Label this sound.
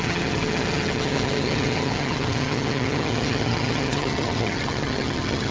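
engine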